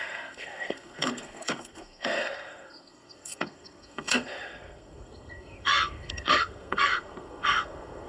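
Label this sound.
crow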